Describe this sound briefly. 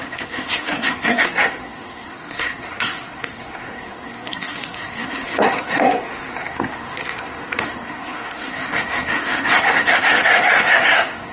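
A large knife slicing raw beef on a wooden cutting board, in irregular sawing strokes with the blade rubbing and knocking on the wood.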